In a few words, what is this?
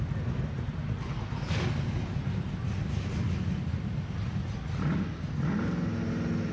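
car engine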